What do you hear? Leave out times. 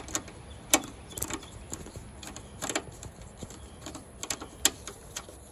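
Irregular light clicks and taps of the plastic headlight housing being worked into place against the car body.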